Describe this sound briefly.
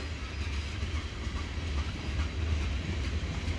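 Freight cars of a CSX manifest train rolling past: a steady low rumble of steel wheels on rail, with rapid clicking from the wheels that comes and goes.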